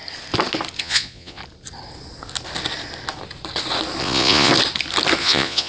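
A utility knife slicing through the packing tape along the top seam of a cardboard box: scraping of the blade through tape and cardboard with crinkling and a few sharp clicks, louder about four seconds in.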